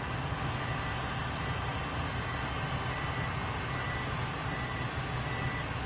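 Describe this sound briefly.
Heavy diesel vehicle engine running steadily.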